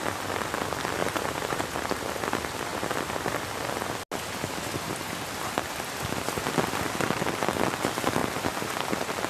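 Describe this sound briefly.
Steady rain falling, a dense patter of many small drops.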